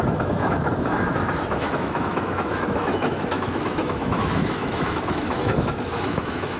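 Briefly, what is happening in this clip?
Caterpillar D6 crawler bulldozer working close by: its diesel engine running under load, with a steady clatter from its steel tracks as it pushes dirt and trash.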